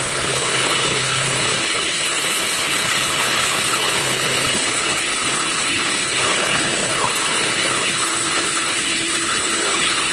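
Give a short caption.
Proctor Silex electric hand mixer running steadily, its twin beaters whipping softened butter with raw eggs in a plastic bowl.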